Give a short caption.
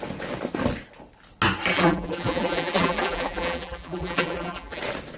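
Plastic courier mailer bag being cut with scissors and pulled open: crinkling and crackling of the plastic with sharp snips and tears.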